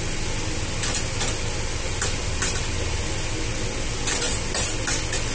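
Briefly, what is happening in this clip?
Light, irregular clicks and taps of a kitten's claws catching on an open umbrella's fabric canopy and shaft as it paws at it, over a steady background hiss.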